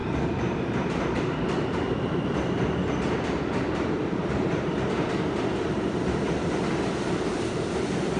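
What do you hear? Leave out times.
New York City subway train passing through the station on a far track.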